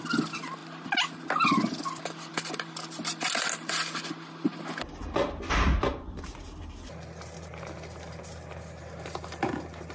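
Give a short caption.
Kitchen handling sounds from a plastic shaker of grated Parmesan: sharp clicks and knocks as it is opened, handled and shaken over a tortilla on a metal sheet pan.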